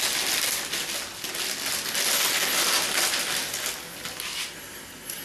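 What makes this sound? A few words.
plastic bag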